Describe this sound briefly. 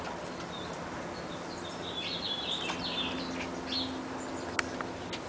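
Small birds chirping.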